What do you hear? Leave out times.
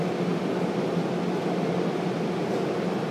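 Subway train running, heard from inside the carriage: a steady rumble of motion noise with a low hum underneath.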